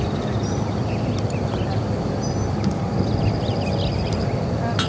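Open-air ambience: a steady low rumble with faint high chirps and a thin, pulsing high trill over it.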